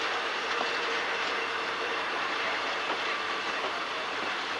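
Passenger train carriages rolling slowly over the tracks, wheels clicking over the rail joints, with a faint steady tone through the first half.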